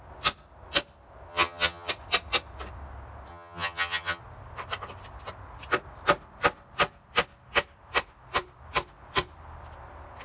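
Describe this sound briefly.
Hammer blows on a steel truck frame, knocking off leftover skip welds.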